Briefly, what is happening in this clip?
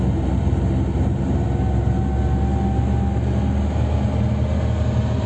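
Car engine and road noise heard from inside the cabin while driving, steady throughout.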